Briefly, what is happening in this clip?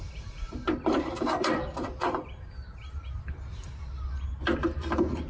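Sharp metallic clinks and knocks of hand tools.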